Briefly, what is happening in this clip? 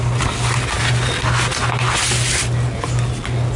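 Paper and envelopes rustling as they are handled.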